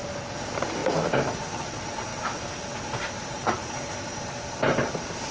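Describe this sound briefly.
Homemade Stirling engine running on a cup of hot water.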